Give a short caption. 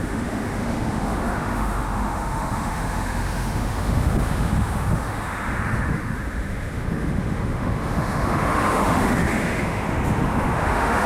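Road traffic.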